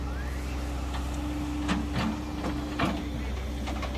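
Diesel engine of a Volvo crawler excavator running with a steady hum and a constant whine. A few sharp knocks come in the middle as the bucket works the earth and debris.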